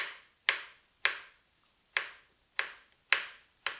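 Kitchen knife cutting through carrot and striking a cutting board: seven sharp taps at an uneven pace, about half a second to a second apart.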